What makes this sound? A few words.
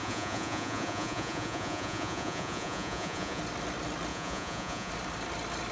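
truck engine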